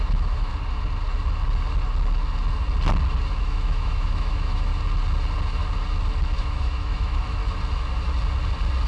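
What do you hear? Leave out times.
Classic Fiat 500's air-cooled two-cylinder engine running steadily while the car is driven, with a low rumble of road noise underneath.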